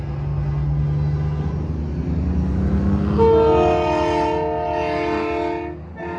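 Big-rig diesel engine running and rising in pitch, then about halfway through a loud multi-note air horn chord blasts and holds for a couple of seconds. It breaks off briefly near the end and sounds again.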